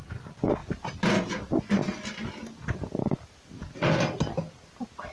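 Irregular scrapes and knocks as flatbreads are pried off the inner walls of a clay bread oven with a metal tool and laid on its rim. The sounds come in short, scattered bursts.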